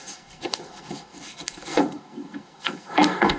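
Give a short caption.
Small screwdriver turning the tiny lamp-retaining screws in a projector's plastic lamp bay: faint scraping and light plastic clicks.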